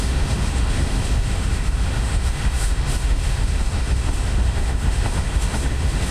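Freight train's boxcars rolling past close by: a steady, even rumble of steel wheels on rail.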